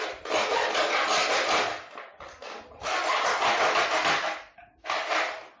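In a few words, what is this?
hacksaw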